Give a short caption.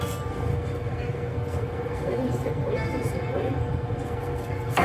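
Kitchen knife slicing an onion on a wooden cutting board: a handful of irregular sharp knocks of the blade against the board.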